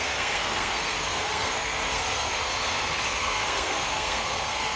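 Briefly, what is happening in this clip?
Powered wood saw running with a steady machine noise.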